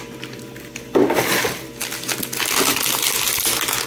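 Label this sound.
packaging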